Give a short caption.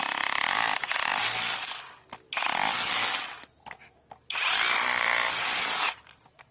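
Cordless brushless SDS rotary hammer (OSUKA OSRH-26) in hammer-only chisel mode, a flat chisel bit pounding and breaking up a concrete slab.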